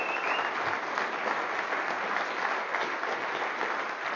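Audience applauding steadily at the close of a talk.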